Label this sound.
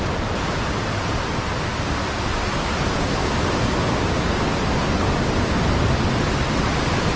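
ocean surf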